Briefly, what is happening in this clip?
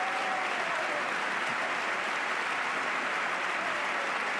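Sustained applause from a large crowd of lawmakers in a chamber: dense, even clapping that holds steady throughout.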